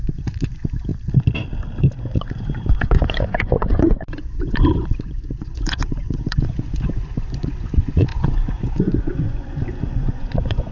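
Underwater sound picked up by a submerged camera on a rocky reef: a busy crackle of short clicks over a low rumble of moving water.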